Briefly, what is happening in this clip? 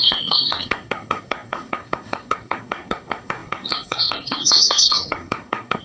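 Small birds chirping throughout.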